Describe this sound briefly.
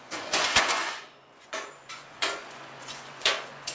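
Metal wire racks of boxed school lunches rattling and knocking as they are moved about on a delivery truck's bed, with scattered sharp clatters and a few longer noisy stretches.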